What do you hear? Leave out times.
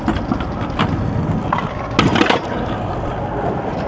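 Stunt scooter wheels rolling on pavement with a steady rolling noise, broken by sharp clacks and knocks now and then.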